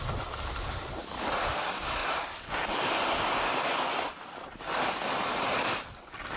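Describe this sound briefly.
Skis turning down a snow slope in linked turns.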